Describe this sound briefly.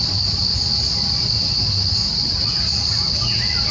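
Steady, unbroken high-pitched drone of insects, with scattered short chirps and a low rumble underneath.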